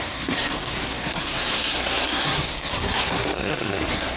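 Footsteps crunching and scuffing over plaster and wood debris on a floor, a string of irregular small clicks and crackles, with a somewhat louder knock near the end.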